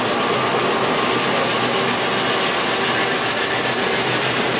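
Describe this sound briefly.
Steam-driven vintage sawmill sawing a log on its travelling carriage.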